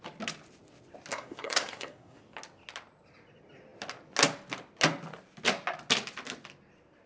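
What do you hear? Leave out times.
Empty plastic bottle crackling and clicking in irregular bursts as a puppy bites at it and paws it over the grass, barely able to grip it with newly changed teeth.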